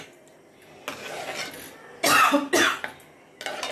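A woman coughs twice in quick succession about two seconds in. Around it are softer sounds of a steel ladle being stirred through liquid in an aluminium pan.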